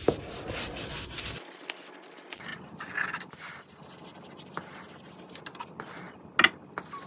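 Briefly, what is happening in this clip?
Paper towel rubbing oil finish onto a turned wooden pepper-mill base on a Laguna 15/24 lathe, with small handling clicks.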